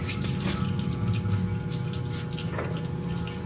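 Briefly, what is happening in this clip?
Engine oil draining from the car's underside into a drain pan: a steady pour with scattered drips.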